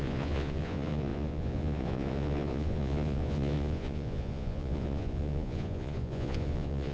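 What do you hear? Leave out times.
Wind rushing and buffeting over the microphone of a goggle-strap-mounted Contour GPS action camera while skiing downhill, with skis hissing and scraping over groomed snow.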